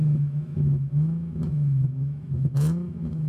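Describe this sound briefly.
A car's engine revved several times through its exhaust in short blips that rise and fall in pitch, with a few sharp exhaust pops between them.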